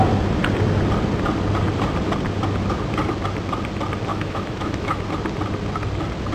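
Wire balloon whisk stirring coconut into a thick cake batter, its tines ticking lightly against the side of the bowl about two or three times a second.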